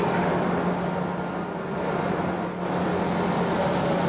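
OD (cylindrical) grinder running steadily: a constant motor hum under a broad hiss, which turns brighter about three seconds in.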